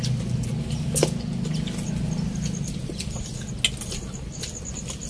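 Eating by hand from a pile of rice on a banana leaf: scattered small clicks and smacks of mouths and fingers over a steady low hum. In the second half a faint, rapid, high-pitched chirping runs along.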